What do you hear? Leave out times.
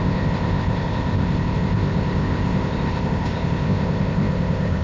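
Interior sound of a Kashima Rinkai Railway 6000-series diesel railcar.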